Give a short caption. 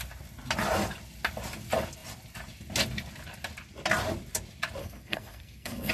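Spatula stirring and turning whole yabbies (freshwater crayfish) in a wok, many irregular scrapes and clicks against the pan over a faint frying sizzle.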